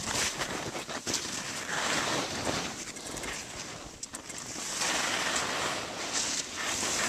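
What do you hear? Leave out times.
Skis hissing and scraping through snow in swelling and fading waves, with wind buffeting the microphone.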